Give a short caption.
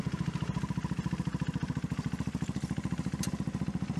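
Formula Student race car's engine running at steady low revs, an even fast pulsing with no revving.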